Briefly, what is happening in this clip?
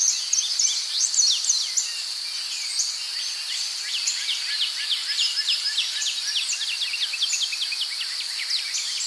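Birds calling with many short chirps, quick trills and sweeping calls over a steady, high-pitched insect buzz.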